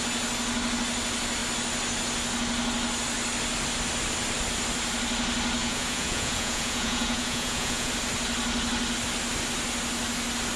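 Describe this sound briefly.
Vertical band sawmill running with a loud, steady hum while a large jackfruit log is pushed through the blade.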